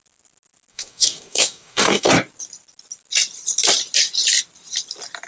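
Pages of a pop-up book being handled and turned: a quick run of short paper rustles and crackles, the loudest pair about two seconds in.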